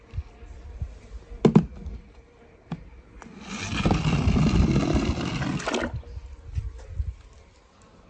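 Plastic toy monster truck handled with a few light knocks, then set on a ramp of wooden craft sticks and rolling down: a rushing, scraping noise lasting about two seconds.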